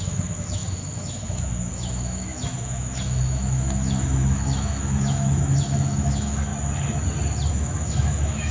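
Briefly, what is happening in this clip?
Insects calling.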